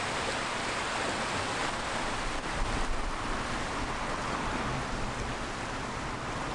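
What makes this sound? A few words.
river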